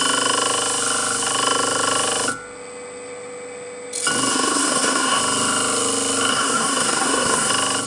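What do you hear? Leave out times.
Steel knife blade ground against a disc sander with an 80-grit disc.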